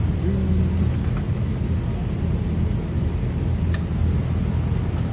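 Steady low rumble of workshop background noise, with two sharp little clicks, about half a second and three and a half seconds in, from parts being fitted by hand on a diesel engine's fuel rail.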